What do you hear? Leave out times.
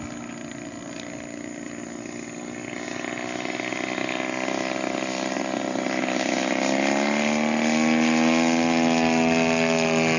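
Radio-controlled model airplane's engine and propeller droning in flight, its pitch wavering up and down as it manoeuvres.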